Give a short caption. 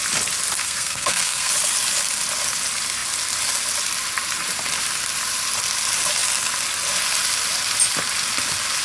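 Chopped onions, bell peppers, bacon and pork belly sizzling steadily in hot rendered fat in a pot as chopped cabbage is piled in on top.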